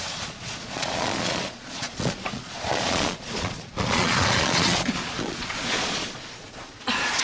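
A caver crawling through a tight, low rock squeeze: oversuit and tackle bag scraping and dragging over rock and dirt, with heavy, grunting breaths. It comes in uneven surges a second or two long.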